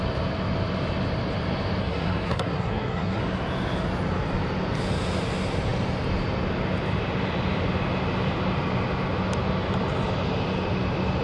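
Boeing 787 jet engines running steadily at idle as the airliner taxis after landing: an even rumble over a low hum.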